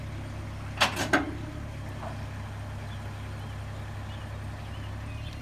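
Truck engine idling steadily with a low hum. About a second in, three sharp knocks come in quick succession.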